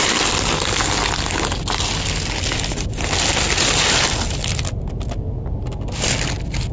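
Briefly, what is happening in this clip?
Plastic packaging crinkling and rustling as a courier mailer bag and bubble wrap are handled and pulled open by hand, with a couple of sharp clicks.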